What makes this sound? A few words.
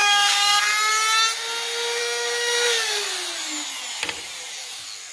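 trim router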